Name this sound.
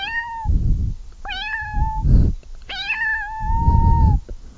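cat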